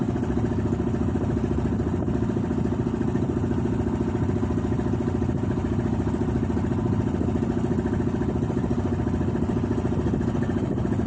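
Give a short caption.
Engine of a motorized outrigger boat running steadily as the boat travels, an even drone that does not change.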